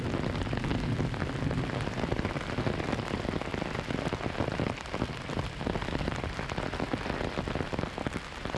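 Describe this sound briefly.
Heavy rain falling steadily through the forest and drumming on a handheld umbrella.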